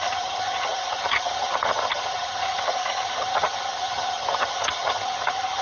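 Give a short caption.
Small clicks and taps of a metal hard-drive caddy being fitted onto a laptop hard drive.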